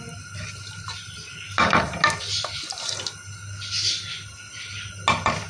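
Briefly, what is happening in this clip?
A spoon stirring curry gravy in a metal pot, knocking against the pot a few times.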